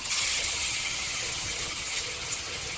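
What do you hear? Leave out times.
Potato and onion pakoras frying in shallow hot refined oil, a steady sizzle. It flares up loudly each time another flattened ball of batter is laid into the oil.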